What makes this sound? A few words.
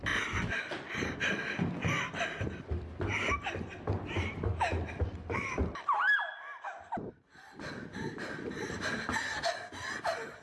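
breathing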